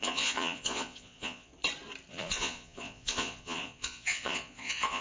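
A metal ladle stirring a thin, just-watered curry masala in a pressure cooker, with repeated clinks and scrapes of metal on the pot.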